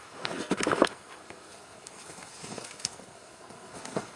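Soft rustling of a T-shirt being handled and moved aside: a short cluster of rustles about a second in, then fainter scattered rustles and a small tick.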